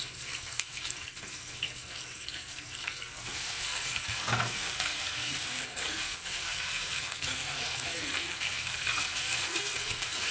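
Oil sizzling in a frying pan; about four seconds in, chicken feet go into the hot oil with a thud and the sizzle turns louder and stays that way.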